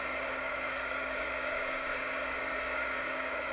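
Small handheld heat gun running steadily: an even rush of fan-blown air with a faint steady hum, blowing hot air to shrink heat-shrink tubing over a soldered wire joint.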